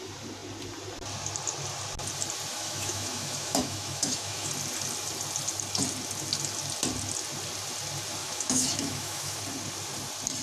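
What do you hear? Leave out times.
Strips of maida dough (matra) deep-frying in hot oil in a steel kadhai: a steady sizzle with small crackles and pops.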